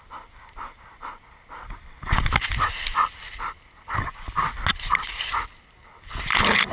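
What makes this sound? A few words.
dog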